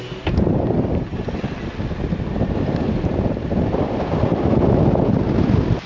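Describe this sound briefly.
Subaru car driving slowly over a rough desert dirt track, with a low steady engine hum.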